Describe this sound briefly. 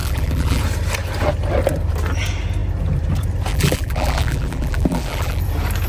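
Small boat engine running steadily with a low, evenly pulsing rumble, with a few scattered knocks and scrapes from handling gear in the boat.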